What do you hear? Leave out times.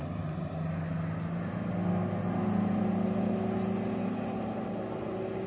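Loud rush of wind and water with an engine hum from aboard an aluminum boat under way.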